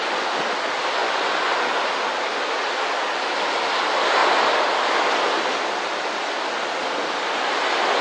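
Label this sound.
ocean waves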